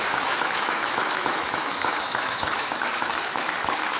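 Audience applauding: many hands clapping steadily in a dense, continuous patter.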